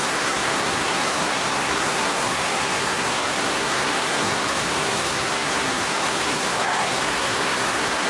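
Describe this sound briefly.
Steady rain falling on banana leaves and surrounding foliage, an even hiss with no change in strength.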